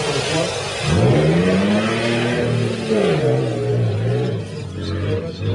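Off-road 4x4 race car's engine revving hard as it drives through a water crossing, with water spraying at first. The engine pitch climbs sharply about half a second in, holds, and drops back a couple of seconds later.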